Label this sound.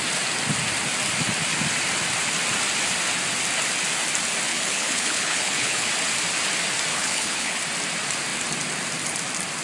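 hailstorm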